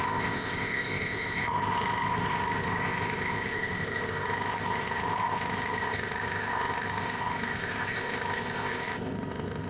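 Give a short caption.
Axminster AWFS16 16-inch hobby scroll saw running, its blade sawing a curve through a piece of scrap timber.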